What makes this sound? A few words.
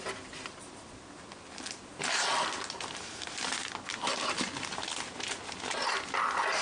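fabric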